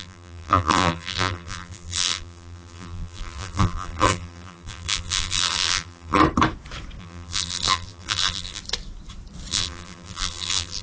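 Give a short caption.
Food-prep handling noises: irregular sharp knocks and clicks.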